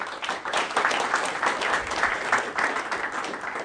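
Audience applauding: many hands clapping in a dense run that fades out near the end.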